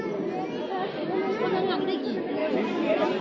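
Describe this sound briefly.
Crowd chatter: several people talking at once in overlapping, unintelligible conversation.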